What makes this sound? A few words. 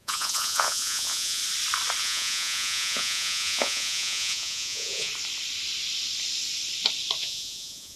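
carbonated drink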